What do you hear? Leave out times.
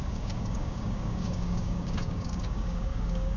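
Mercedes-Benz Arocs truck's 450 hp diesel engine running under way, heard from inside the cab with road noise.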